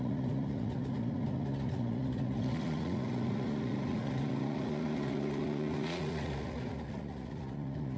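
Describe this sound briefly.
Ford 460 (7.5 L) big-block V8 running out of the vehicle through open headers with no exhaust system, idling steadily.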